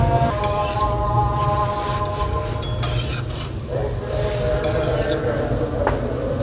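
A few light metallic clinks of a steel spatula against an iron tawa while a paratha fries, over soft held tones that shift in pitch now and then.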